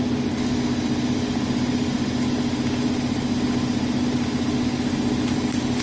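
A steady low electrical hum, with a few light clicks near the end.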